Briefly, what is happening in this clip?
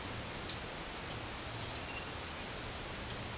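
Lovebird calling.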